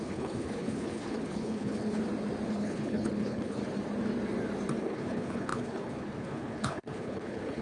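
A small screwdriver and wire clicking against the plastic screw terminals of a temperature controller during wiring: about six sharp, irregular clicks, the loudest near the end. A steady background hum runs underneath.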